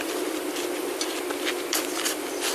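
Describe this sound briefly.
Shovel working loose dirt at a distance: scattered light scrapes and taps of the blade.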